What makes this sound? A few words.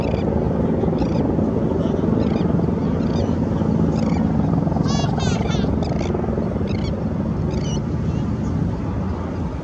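birds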